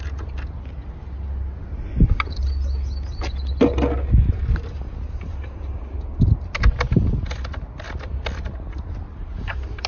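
Handling noise on a clip-on microphone: irregular clicks, knocks and rustles as the mic and its cable are fiddled with, over a steady low rumble.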